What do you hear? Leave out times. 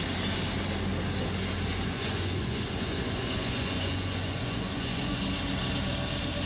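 A long train of coal hopper cars rolls past, with steel wheels rumbling and clattering on the rails over a steady diesel engine drone.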